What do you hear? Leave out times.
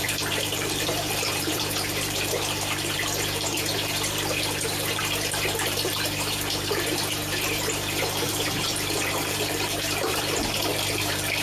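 Koi pond water trickling and splashing steadily, with a steady low hum underneath.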